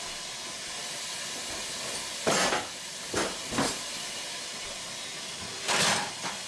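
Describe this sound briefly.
Tap water running into a stainless steel kitchen sink, with sharp knocks and clatter of dishes and utensils against the steel while the sink is cleaned.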